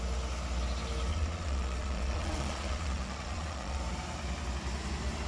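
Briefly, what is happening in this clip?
Excavator diesel engine running steadily, with a few faint knocks scattered through.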